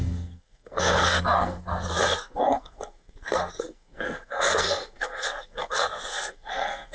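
Wet slurping and sucking of soft braised beef bone marrow, with chewing, in a run of short irregular bursts.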